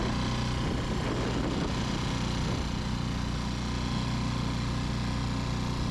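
Small four-stroke single-cylinder outboard motor, a Mercury F 3.5 (the same as the Tohatsu MFS 3.5), running at a steady speed.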